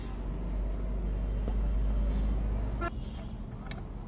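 Low rumble of a motor vehicle's engine, building and then cutting off suddenly about two and a half seconds in. A few light metal clicks come near the end, from gearbox parts being handled.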